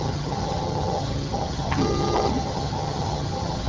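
Shapeoko CNC's stepper motors with a faint steady whine. About halfway through there is a click and a short half-second whine as the machine makes a brief move.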